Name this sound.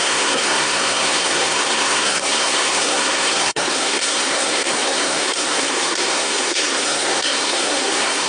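handsaw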